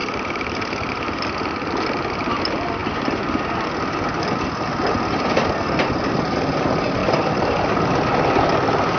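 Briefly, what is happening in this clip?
Steam-powered sawmill running steadily: the steam engine and belt-driven circular saw turn over with a constant mechanical din and a steady tone, with a few short knocks from the carriage and machinery.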